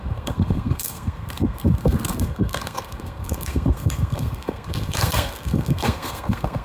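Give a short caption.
Brown wrapping paper and packing tape being cut, picked at and torn off a cardboard box: irregular crinkling and sharp ripping, with soft knocks of the box being handled.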